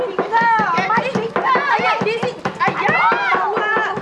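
Several people's voices talking over one another, with frequent light knocks and clicks.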